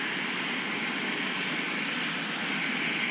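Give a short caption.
Dassault Falcon 7X business jet's three Pratt & Whitney Canada PW307A turbofans running on the runway: steady jet noise with a high turbine whine.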